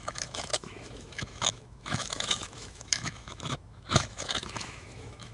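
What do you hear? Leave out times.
Hand digging tool scraping and chopping into loose, root-filled soil: an irregular run of crunching strokes.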